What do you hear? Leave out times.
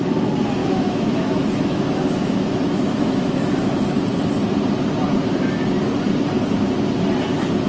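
Cabin sound aboard a 2009 Orion VII NG diesel-electric hybrid city bus under way.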